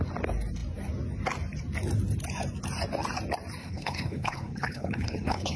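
Golden retriever puppy chewing and biting into peeled mandarins, with many irregular short wet clicks and smacks.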